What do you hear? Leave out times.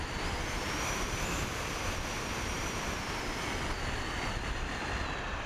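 Air rushing over a model aircraft in flight, with its motor and propeller tone.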